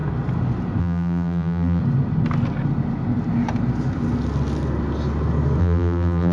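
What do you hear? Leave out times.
Car engine and road noise heard from inside the cabin, growing steadily louder as the car pulls away and picks up speed.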